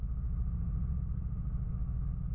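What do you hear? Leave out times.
Rail speeder's small engine idling steadily, a low, even running sound with a faint higher whine above it.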